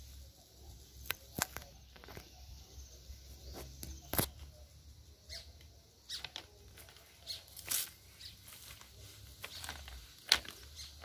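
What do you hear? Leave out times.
Irregular footsteps, scuffing and clicking at uneven intervals, over a low steady rumble.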